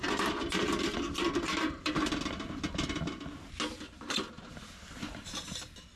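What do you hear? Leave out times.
Metal parts of a Soomloom Ideal wood-burning stove being handled and fitted together during setup: scattered knocks and clinks.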